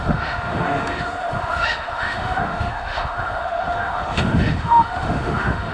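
A large flock of snow geese calling overhead: many overlapping high, yelping honks over a steady din of massed calling, with a low rumble underneath.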